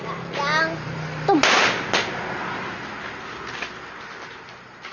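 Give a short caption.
Firecrackers going off.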